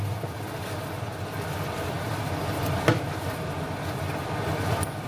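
Orange-juice, soy and sugar sauce sizzling and bubbling around chicken wings in a frying pan as it reduces to a sticky caramel glaze, with a single sharp clink about three seconds in.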